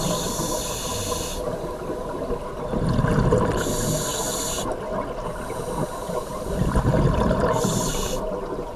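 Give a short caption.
Scuba diver breathing through a demand regulator underwater.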